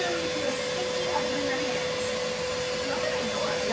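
Spray-tan machine's air blower running steadily: a continuous rushing hiss with one steady tone through it, with faint voices underneath.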